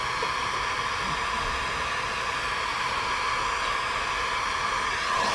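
Electric heat gun blowing steadily while heating vinyl tail-light tint film so it lays down flat; it gets a little louder about five seconds in.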